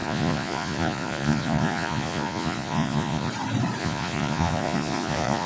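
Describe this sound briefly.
Small waterfall pouring into a rock pool: a steady rushing, splashing rumble.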